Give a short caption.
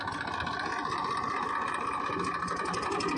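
Massey Ferguson 1035 DI tractor's three-cylinder diesel engine running steadily as the tractor moves slowly over tilled soil.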